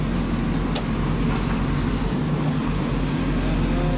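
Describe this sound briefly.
Diesel engines of a JCB backhoe loader and a heavy truck running steadily as the backhoe's bucket works against the stuck truck.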